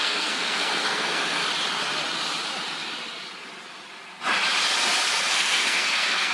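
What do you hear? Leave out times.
Steam locomotive 60163 Tornado, a Peppercorn A1 Pacific, blowing steam from its cylinder drain cocks in a long, loud hiss.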